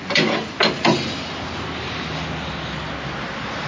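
A semi-truck's stuck fifth-wheel release handle being worked by hand, with a few sharp metallic clunks in the first second or so. The truck's diesel engine idles steadily underneath.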